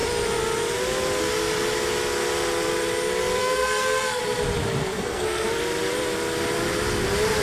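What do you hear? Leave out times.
The four RCTimer 2300 kV brushless motors and 5x4 props of a ZMR 250 FPV racing quadcopter whining in flight, heard from the onboard camera: several close tones waver up and down together as the throttle changes.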